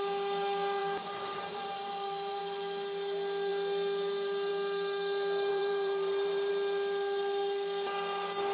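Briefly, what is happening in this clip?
CNC router spindle running with a steady high-pitched whine while its bit carves a relief pattern into a wood panel, with a hiss of cutting over it.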